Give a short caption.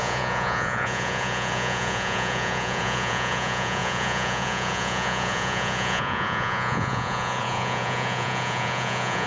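The gas turbine engine of an Abrams-chassis heavy assault scissor bridge launcher running steadily: a low hum with a thin, high, steady whine over it, while the launcher raises and unfolds the scissor bridge.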